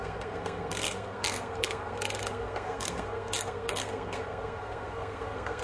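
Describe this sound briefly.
Small hand ratchet driver with a hex bit clicking as a bicycle brake lever's clamp bolt is tightened on the handlebar.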